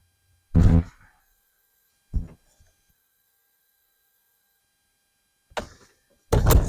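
A person's voice in a few short bursts with silence between: one about half a second in, a brief one soon after, and two close together near the end.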